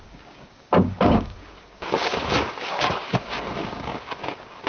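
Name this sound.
log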